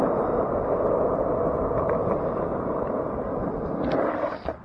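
Skateboard wheels rolling on asphalt: a steady rough rolling noise with a couple of faint ticks about two seconds in, dying away near the end as the board slows to a stop.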